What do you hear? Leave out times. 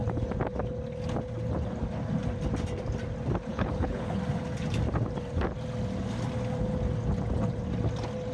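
Strong gusting wind buffeting the microphone, with a steady tone held at one pitch throughout, typical of wind singing in a sailboat's rigging, and irregular sharp clicks and taps.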